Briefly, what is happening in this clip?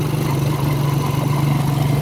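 The engine of the vehicle carrying the camera runs steadily as it travels along the road.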